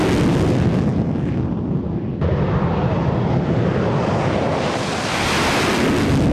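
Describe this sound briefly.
Military fighter jet engines. First a steady high whine over a low rumble, with a couple of sharp knocks, as a jet taxies at low power.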